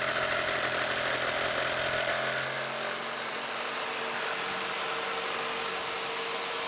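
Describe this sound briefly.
Electric jigsaw cutting through a wooden board.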